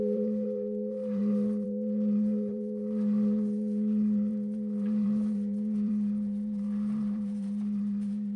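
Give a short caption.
Church bell swinging in full peal, heard close up from inside the belfry.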